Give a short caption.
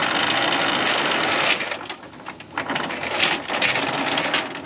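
Wind buffeting the microphone in loud gusts, a rushing noise with a few brief lulls.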